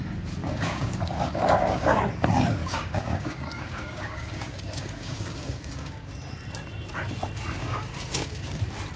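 Two dogs, a Mudhol hound and a Kombai, play-fighting: a quick burst of short barks about one and a half to two and a half seconds in, then scuffing and scattered thuds of paws on sandy ground as one dog runs about.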